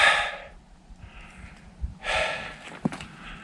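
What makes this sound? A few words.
breathing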